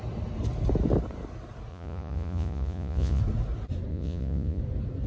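Road and engine noise inside a moving car's cabin: a steady low rumble, briefly louder about half a second in.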